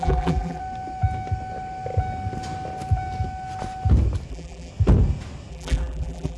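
Car door opened with a thud about three and a half seconds in and shut with a second thud about a second later. Before that, a steady high tone sounds for about four seconds and cuts off as the door opens, over small knocks and handling sounds.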